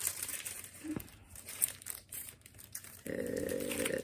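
Gift packaging crinkling and rustling as a small wrapped item is pulled out by hand, in short irregular bursts. About three seconds in, a low steady vocal sound, like a murmur or hum, starts under it.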